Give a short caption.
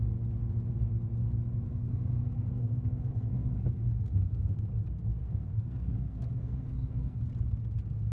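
VW Golf GTI 1800's 1.8-litre four-cylinder engine heard from inside the cabin while driving on a snowy road.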